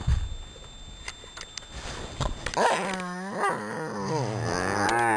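Angry chihuahua growling in two long wavering growls. A sharp onset comes about two and a half seconds in, and the second growl, longer and louder, runs through the end.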